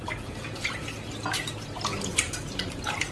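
Split lentils (moong and toor dal) being washed by hand in water in a stainless steel pressure cooker. The hand swishes and rubs the grains, making scattered small splashes and drips.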